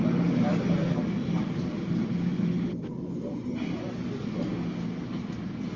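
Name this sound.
jet engine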